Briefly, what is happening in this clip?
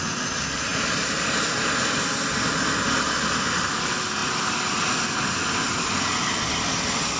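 Large RC scale model SA 315 Lama helicopter running on the ground with its rotor turning, its engine and rotor giving a steady noise.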